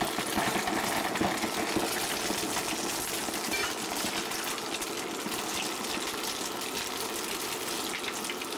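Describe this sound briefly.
Whisked, frothy beaten eggs frying in oil heated to smoking in a nonstick pan: a loud, continuous sizzle with dense crackling as the egg puffs up and sets.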